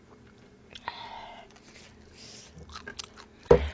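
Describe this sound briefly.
A person chewing food close to the microphone, with wet mouth clicks and several short breathy hisses.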